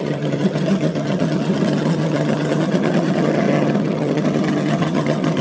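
1964 Ferrari 275 GTB/C Speciale's V12 engine idling steadily with a fast, even beat.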